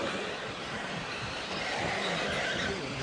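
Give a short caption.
Electric radio-controlled racing cars running laps, their motors whining and tyres scrabbling as they accelerate and brake.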